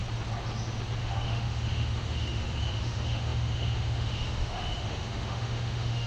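A cricket chirping in an even rhythm, about eight short chirps at a little over two a second through the middle, over a steady low hum.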